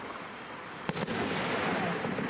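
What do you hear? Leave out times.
Aerial fireworks display: shells launching and bursting in quick succession as loud, overlapping bangs.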